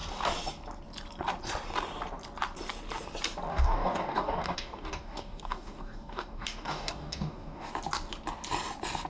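A person chewing a mouthful of soup seaweed close to the microphone, with scattered small clicks and a single louder thump about three and a half seconds in.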